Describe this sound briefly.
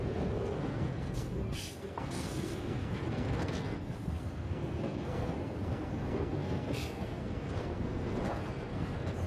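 Freight train wagons rolling past at close range: a steady heavy rumble and clatter of steel wheels on the rails, with a few brief sharp metallic sounds now and then.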